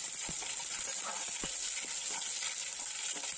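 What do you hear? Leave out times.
Mustard, cumin and fenugreek seeds with garlic sizzling in hot oil in a metal pan, with a metal spoon stirring and clicking against the pan.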